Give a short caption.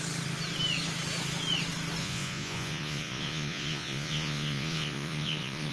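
Outdoor ambience: a steady low hum like a running motor.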